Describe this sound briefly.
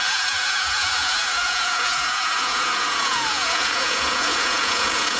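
Steady whirring hiss.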